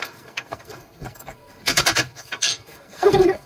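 Sharp plastic clicks and knocks as the panels and round connectors of a plastic cube shoe rack are pressed and tapped together: a quick cluster about one and a half seconds in, and a few single clacks near the end. A short low coo-like hum comes a little after the middle.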